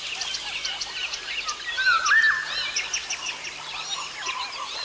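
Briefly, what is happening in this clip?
Rainforest ambience: a dense, steady chorus of rapid chirps and trills from calling creatures.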